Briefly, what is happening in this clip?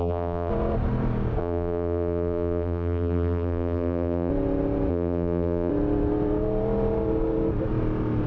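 Motorcycle engine running under way at a steady pitch, with a low rushing noise underneath.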